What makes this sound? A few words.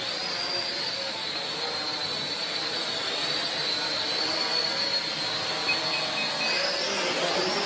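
drone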